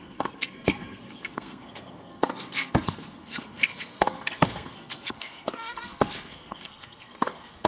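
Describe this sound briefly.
Tennis ball rallied against a practice wall: sharp pops of the racket striking the ball, the ball smacking the wall and bouncing on the hard court.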